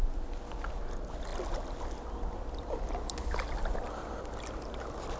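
Water splashing as a hooked carp thrashes at the surface close to a wading angler, several short splashes scattered through, over a steady low rumble of wind on the microphone.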